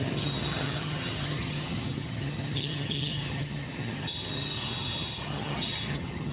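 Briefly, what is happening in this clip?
Road traffic with auto-rickshaw and motorbike engines running close by, and vehicle horns beeping briefly several times.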